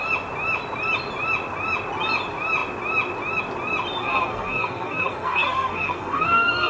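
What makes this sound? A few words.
gull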